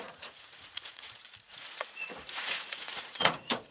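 Footsteps crunching through dry leaves and brush, with rustling and several sharp clicks and knocks as a pickup's tailgate is handled at a dog box, the loudest knocks about three and a half seconds in.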